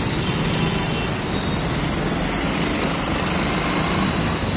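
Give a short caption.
Small engine of a moving auto rickshaw running steadily, with road and traffic noise, heard from on board.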